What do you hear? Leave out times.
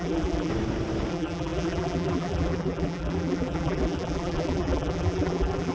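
Dirt late model race car's GM 602 crate V8 running hard at racing speed, heard from inside the car: a loud, continuous engine note whose pitch rises and falls through the laps.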